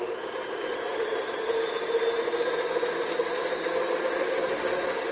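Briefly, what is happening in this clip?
Electric stand mixer switched on with a click of its speed knob.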